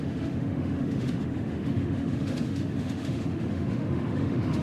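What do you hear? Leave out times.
Articulated lorry's diesel engine running steadily under way, a low drone with road noise and occasional light knocks.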